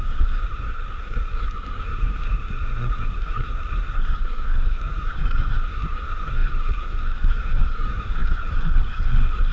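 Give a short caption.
Wind buffeting the camera microphone and mountain-bike tyres rolling on asphalt during a fast coasting descent, a rough low rumble that swells and dips, with a steady high hum.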